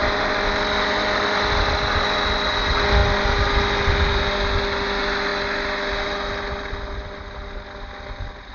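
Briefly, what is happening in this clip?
Model helicopter engine of a 60-class Airwolf running steadily on the ground, with a steady whine over the engine note.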